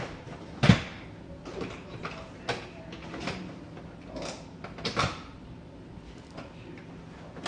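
Irregular knocks, clicks and light clatter of plastic dolls and Barbie dollhouse pieces being handled, the loudest knock about half a second in.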